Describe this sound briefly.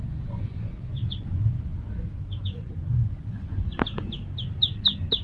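Two-day-old ducklings peeping.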